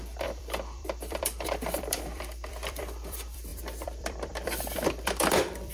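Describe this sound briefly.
Plastic outer case of a Keurig K-Supreme coffee maker being worked back onto the machine by hand: irregular plastic clicks, creaks and rubbing as its tabs are eased into place, with a few sharp snaps scattered through.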